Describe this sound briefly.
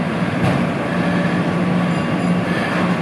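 South Shore Line electric commuter train approaching with a steady low hum.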